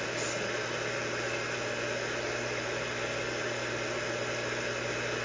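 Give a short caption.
Steady low hum under an even hiss, unchanging throughout: the constant drone of equipment or ventilation.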